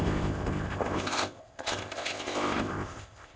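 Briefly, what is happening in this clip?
Old wooden shed door dragged open along its track in two loud grinding pushes.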